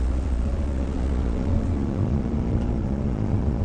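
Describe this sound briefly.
Charter boat's engine running steadily under way, a loud continuous drone.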